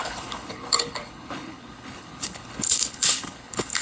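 A metal wire whisk beating an egg mixture in a ceramic mixing bowl stops just after the start. A few sharp clinks of the whisk against the bowl follow, the loudest a quick cluster about three seconds in.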